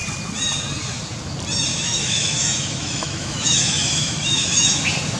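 Baby macaque giving repeated short, high-pitched squealing cries, each rising and falling, several in a row a second or so apart, over a steady low rumble.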